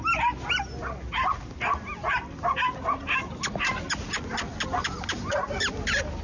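Dogs yipping and whining in short, high cries, several a second, with a brief hiss of noise near the end.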